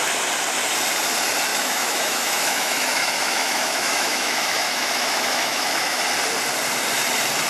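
Steady rush of fountain water jets splashing into a shallow pool, even and unbroken.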